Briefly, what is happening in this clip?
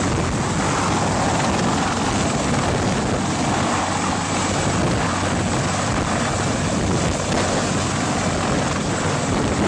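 Sikorsky CH-53 heavy-lift helicopter hovering low overhead: steady turbine and rotor noise with rotor-wash wind.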